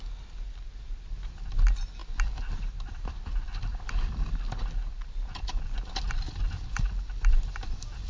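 Scattered knocks, clicks and scuffs as a rider paddles an enduro dirt bike over loose gravel with his feet, over a low rumble on the helmet-camera microphone. Two louder thumps come about one and a half and seven seconds in.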